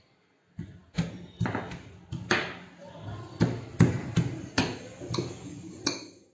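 Wooden rolling pin rolling dough on a silicone mat over a stainless-steel worktop, knocking as it is handled and set down: a dozen or so sharp knocks with a short ring, starting about half a second in.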